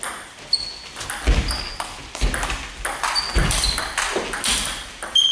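Table tennis rally: the ball clicking sharply off bats and table many times in quick alternation, with short high shoe squeaks on the hall floor and a few low thuds about one and a half, two and a half and three and a half seconds in.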